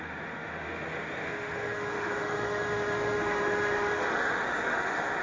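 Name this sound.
tractor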